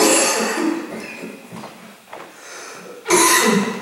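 A man coughing hard into his hand: a loud bout of coughs right at the start, softer coughs after it, and another loud bout near the end. It is a staged coughing fit, acted out as the chronic cough of cystic fibrosis.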